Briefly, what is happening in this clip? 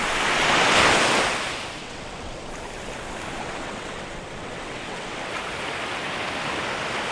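Gentle sea waves breaking and washing up onto a sandy beach.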